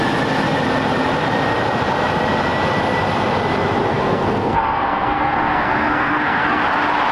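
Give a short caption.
Heavy trucks with trailers passing at road speed: diesel engine drone and tyre roar.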